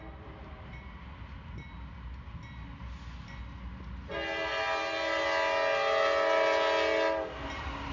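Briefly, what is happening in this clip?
Norfolk Southern freight locomotive's air horn sounded for a grade crossing.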